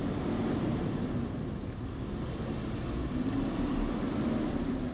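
Semi truck pulling two pneumatic dry-bulk tank trailers driving past close by: the diesel engine running steadily over loud tyre and road noise from its many axles.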